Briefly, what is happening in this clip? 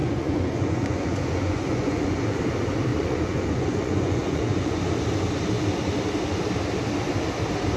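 Automatic car wash machinery running: a steady low rumble.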